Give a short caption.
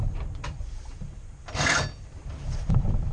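Sailboat hull working upwind through a chop.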